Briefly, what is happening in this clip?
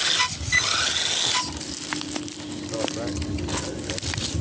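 Axial Ryft RBX10 electric RC rock bouncer climbing a rock face: its motor and drivetrain whining under load while the tyres and chassis knock and scrape against the rock in many short clicks and knocks.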